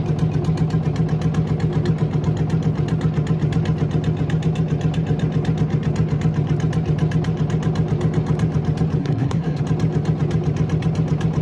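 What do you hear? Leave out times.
Small fishing boat's engine running steadily at constant speed: a low hum with a fast, even beat that does not change.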